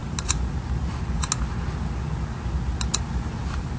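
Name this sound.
keyboard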